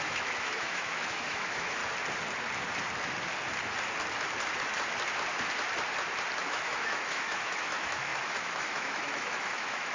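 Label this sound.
applause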